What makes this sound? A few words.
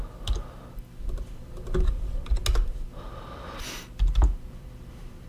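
computer keyboard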